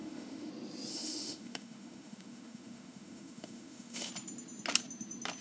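Clear plastic blister packaging being handled: a few sharp crackles and clicks in the last two seconds or so, over a steady low hum.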